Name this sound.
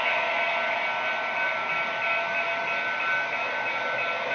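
model train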